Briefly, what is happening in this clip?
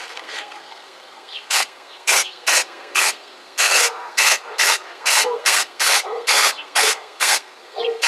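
Aerosol spray paint can hissing as paint is sprayed: two longer sprays.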